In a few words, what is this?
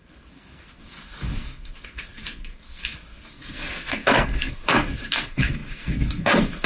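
duct tape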